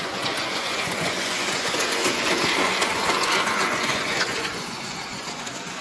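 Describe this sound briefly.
Model railway locomotive running on the layout's track.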